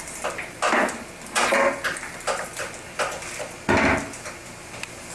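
Kitchen containers and utensils handled on a counter while baby formula is made: a run of short clinks and knocks at uneven spacing, with a heavier thump about three and a half seconds in.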